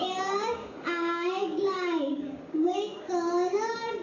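A young girl singing into a microphone, one child's voice carried through the hall's sound system, holding long notes in a simple rising and falling tune.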